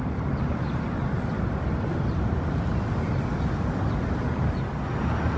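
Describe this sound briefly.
Steady city street traffic noise, a constant low rumble of passing cars.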